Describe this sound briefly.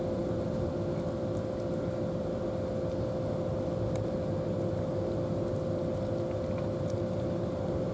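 Cat eating dry kibble.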